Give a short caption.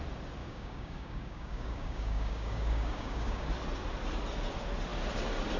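Street traffic.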